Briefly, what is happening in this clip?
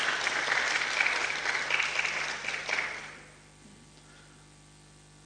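Audience applauding in a hall.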